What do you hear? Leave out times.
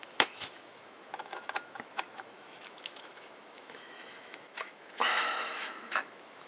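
Screwdriver working the foot screws of a vintage Daiwa 175 fishing reel: small, fairly quiet metallic clicks and scrapes.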